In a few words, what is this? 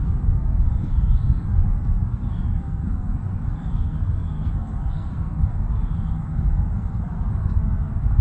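wind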